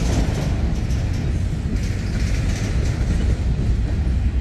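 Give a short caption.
Covered hopper grain cars of a freight train rolling past close by: a steady rumble of steel wheels on the rail.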